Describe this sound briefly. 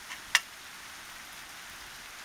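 Steady rain-like hiss of outdoor background noise.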